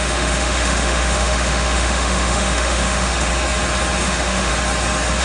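Doosan Puma TT1800SY CNC turning center running with a steady mechanical hum, a faint steady whine over it.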